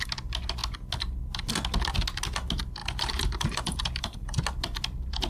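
Typing on a computer keyboard: a quick, irregular run of key clicks with brief pauses, over a faint low hum.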